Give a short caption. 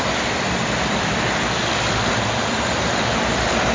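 Steady traffic noise of trucks and cars passing on a multi-lane highway.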